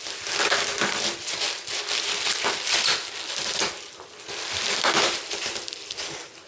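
Plastic packaging crinkling and rustling in irregular bursts as it is handled, with brief quieter gaps about four and a half and six and a half seconds in.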